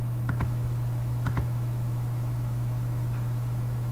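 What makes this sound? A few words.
computer mouse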